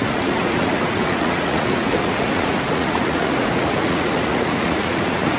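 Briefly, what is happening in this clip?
Waterfall: the steady rush of falling water, an even hiss that never rises or falls.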